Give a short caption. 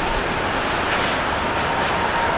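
Airbus A350's Rolls-Royce Trent XWB turbofans at takeoff power during the takeoff roll: a steady jet rush with a thin, steady whine on top.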